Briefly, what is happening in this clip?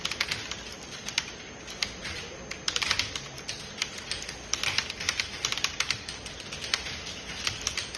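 Typing on a computer keyboard: keys clicking quickly and irregularly, in quick runs with short pauses.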